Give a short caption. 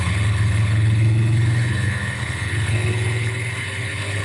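Small-block Chevrolet V8 of a 1965 BTM Cheetah roadster at racing speed, heard from its open cockpit: the engine note climbs and drops repeatedly as it shifts gears, brakes and accelerates through corners.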